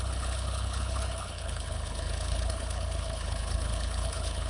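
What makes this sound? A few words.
tractor engine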